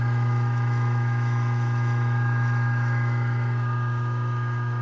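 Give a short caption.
Cabela's Carnivore commercial-grade electric meat grinder running steadily with a low motor hum, grinding chicken.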